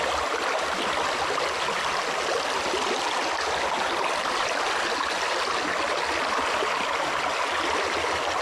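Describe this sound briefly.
Shallow river current flowing and gurgling over rapids, a steady rush of water with small scattered ticks and splashes.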